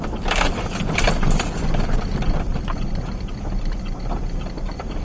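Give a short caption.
A vehicle's engine running, heard from inside the cab, with a faint jangling rattle of keys or loose gear.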